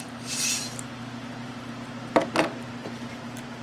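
Small plastic Lego bricks being handled and pressed together, with two sharp clicks about two seconds in and a short hiss near the start, over a steady low hum.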